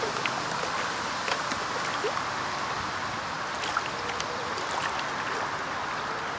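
Several radio-controlled racing boats running flat out, their small engines blending into a steady buzzing hiss along with the spray of their hulls on the water.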